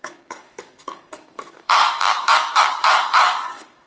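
Fingers rubbing and squeezing a filled latex balloon, giving short rubbery strokes about four a second. The strokes grow much louder about halfway through and stop suddenly near the end.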